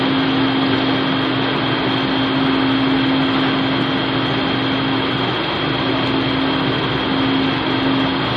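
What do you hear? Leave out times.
A steady electrical hum over an even background noise, unchanging, with no clear knocks or scrapes.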